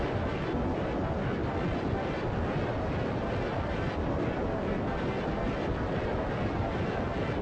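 Heavily processed, slowed and layered remix audio: a loud, dense, steady roar with no clear tune, beat or voice.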